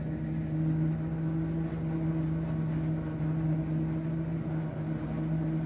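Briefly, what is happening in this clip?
Tractor engine working steadily under load, driving a silage harvester that cuts and chops standing maize: a constant machine drone with a strong steady hum.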